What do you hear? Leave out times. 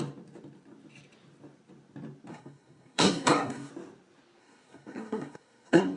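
Plastic parts of a mini electric paper shredder being worked apart by hand: irregular clicks, scrapes and knocks as the gearbox with its plastic gears is pried loose from the base.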